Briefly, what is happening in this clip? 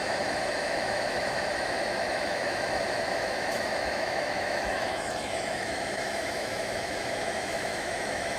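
Quick 861DW hot air rework station blowing steadily while it melts the solder under a surface-mount chip.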